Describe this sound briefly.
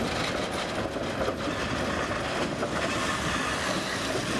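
Street trams and road traffic: an articulated V3A tram rolls along the rails with wheels clattering over track joints, while cars pass on the wet road.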